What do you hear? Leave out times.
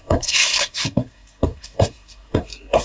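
Glue stick rubbed back and forth over a paper butterfly cut-out on a plastic craft mat.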